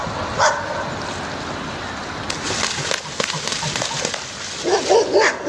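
Dog barking in short yips: two near the start and a cluster near the end, with a run of sharp slaps or splashes in between.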